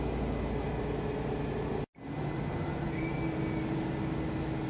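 Steady drone of a vehicle in motion: a low rumble with a faint steady hum over it, cut off abruptly for a moment about two seconds in.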